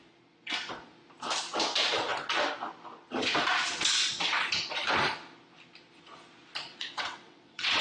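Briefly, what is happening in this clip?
A dog scrambling up out of a stainless-steel kitchen sink: claws scraping and clattering against the sink, counter and cabinets in irregular bursts of scrabbling and knocks. A faint steady hum runs underneath.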